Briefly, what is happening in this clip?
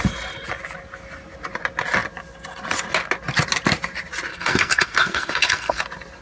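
Plastic battery packaging being worked open by hand.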